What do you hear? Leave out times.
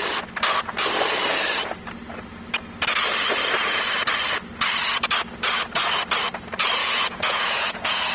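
Pneumatic air shears cutting through old steel door-skin panel, a loud hissing, buzzing run with a steady hum that keeps stopping briefly and starting again.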